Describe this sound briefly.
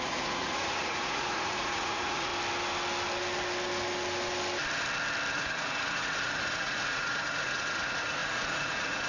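Vermeer RTX750 ride-on tractor's engine running steadily under load while its plow cuts line into the ground.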